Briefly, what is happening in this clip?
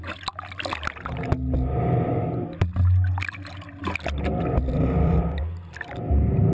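Water sloshing and bubbling against an underwater camera housing on a fish-stocking canister, with irregular knocks and surges as it moves through turbulent water.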